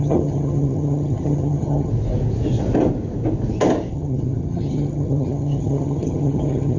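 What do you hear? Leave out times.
Boccette billiard balls thrown by hand across the table.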